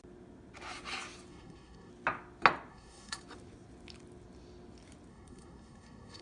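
A short rustling scrape, then two sharp knocks of a Pyrex glass baking dish set down on a kitchen counter, the second louder and briefly ringing, and a lighter tap a moment later.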